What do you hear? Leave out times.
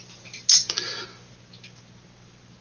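A few faint, scattered clicks.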